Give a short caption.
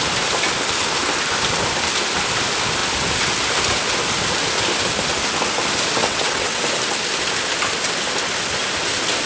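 Heavy monsoon downpour, rain pouring steadily onto wet paving and parked cars and motorcycles.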